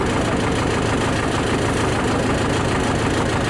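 Diesel engine of a JCB backhoe loader running steadily, with a fast, even clatter and no change in pace.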